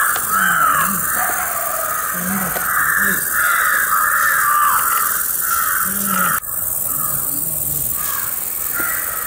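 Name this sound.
crow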